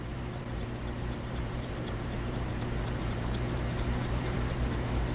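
Loud, steady whirring of a small electric motor with a low hum, over faint high clicks.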